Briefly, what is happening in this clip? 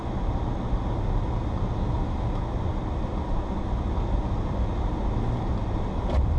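Steady engine drone and tyre noise heard from inside the cabin of a supercharged Audi S4 (3.0-litre V6) as it drives on a snow-covered road.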